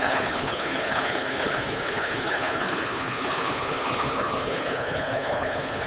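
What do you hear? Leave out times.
Wavytalk ionic hair dryer running continuously on very high heat, blowing through wet hair: an even rush of air over a steady motor hum.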